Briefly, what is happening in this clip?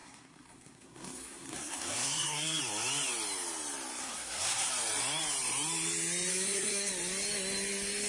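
Stihl MS 660 two-stroke chainsaw running at high revs.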